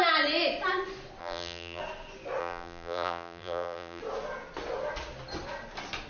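A woman crying out in distress, loudest in the first second, then a string of shorter sobbing and whimpering cries.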